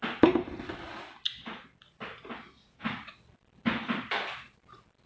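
Close-up eating sounds from a vegetable and rice meal eaten by hand: short, irregular chewing and mouth noises, roughly once a second, with quiet gaps between.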